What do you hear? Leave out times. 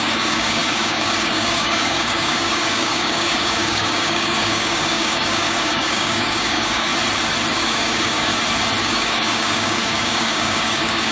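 Veneer peeling production line machinery running: a steady, even mechanical hum with hiss from the line's motors and conveyors, with no knocks or changes.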